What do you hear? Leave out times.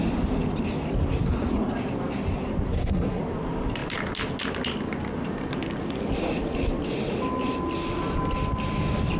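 Aerosol spray-paint can hissing in short bursts as a light coat of gloss black goes onto drum hoops. A few low thumps are heard.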